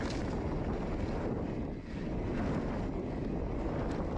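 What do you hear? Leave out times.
Wind buffeting a bike-mounted action camera's microphone while a mountain bike's tyres run fast over a dirt trail, with many small clicks and knocks from the rough ground and the bike.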